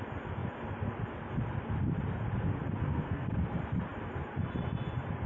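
Steady background hiss with irregular low rumbles and bumps, typical of moving air from a fan buffeting the microphone.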